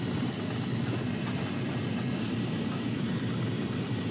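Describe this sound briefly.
Steady low rumble of a vehicle driving over a rough hay field, heard from inside its cab.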